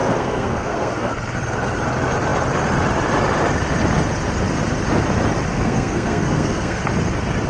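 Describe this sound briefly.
Honda XL600V Transalp's V-twin engine running steadily under way on a dirt-and-grass track, with wind noise on the microphone.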